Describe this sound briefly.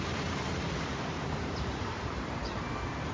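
Steady outdoor background rumble of street traffic, with wind buffeting the microphone.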